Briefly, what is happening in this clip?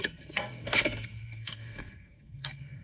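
Screwdriver ratcheting the toothed brake-adjuster wheel of an AL-KO caravan drum brake, a string of irregular sharp clicks, one per notch.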